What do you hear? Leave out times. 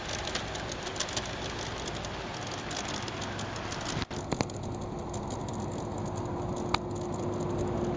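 G scale model train, a pair of USA Trains NW2 diesel switchers pulling a freight, running on garden track: a steady motor and gear hum over the rumble of wheels rolling on the rails.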